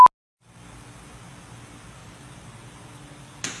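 A 1 kHz TV test tone, the steady beep that goes with colour bars, cuts off with a click about a quarter second in. Faint low background noise follows.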